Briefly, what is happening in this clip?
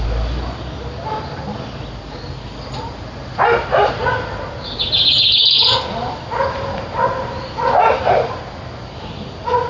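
Animal calls in four short bouts.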